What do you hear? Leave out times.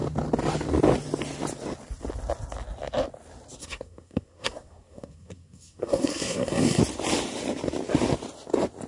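Rustling and scraping of a winter riding suit and a handheld phone being moved about, with crunching steps in snow, in short irregular spells.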